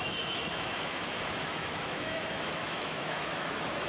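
Jet aircraft engine noise: a steady rushing sound at an even loudness.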